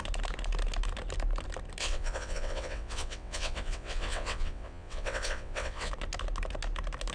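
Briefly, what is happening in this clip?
Typing on a Norbauer Norbatouch keyboard, its lubed Topre switches fitted with silencing rings under MT3 keycaps.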